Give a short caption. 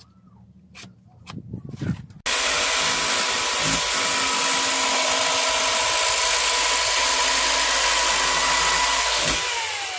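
Corded jigsaw cutting a thin beadboard panel.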